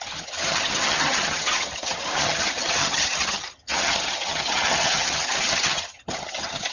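Thin clear plastic bags crinkling and rustling as packets of silicone resin moulds are handled and set down, with two short breaks.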